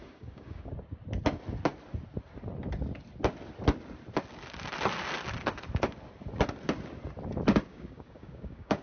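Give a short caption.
Fireworks display going off: a fast, irregular string of sharp bangs and pops, with a few louder stretches of dense hissing crackle.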